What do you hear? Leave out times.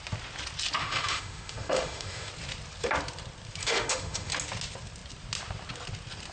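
Kindling fire of twigs and wood shavings crackling in a woodstove firebox.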